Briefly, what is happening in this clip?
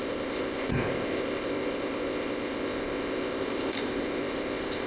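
Tool and handling noise on a brushless motor's metal housing as the screws of its fan end cover are worked loose with a screwdriver.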